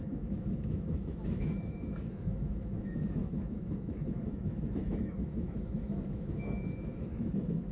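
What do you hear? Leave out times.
Seoul Subway Line 1 electric commuter train running at speed, heard from inside the car: a steady low rumble of wheels on rail with irregular clicks over rail joints.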